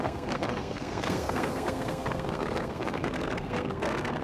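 Wind buffeting a microphone held out of the window of a moving passenger train, over the train's steady running noise.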